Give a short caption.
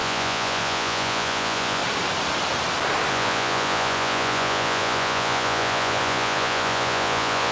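Steady rushing of a mountain headwater stream.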